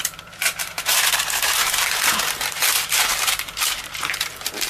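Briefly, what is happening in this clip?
Hands rubbing and pressing down a diamond painting canvas under its clear plastic cover film to flatten it, the film rustling and crinkling in repeated strokes.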